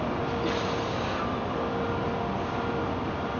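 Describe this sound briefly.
Steady gym background noise.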